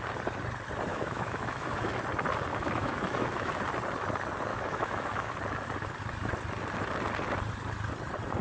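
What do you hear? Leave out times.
Yamaha FZ25's single-cylinder engine running steadily while the motorcycle cruises, with a low hum under heavy wind rush on the microphone.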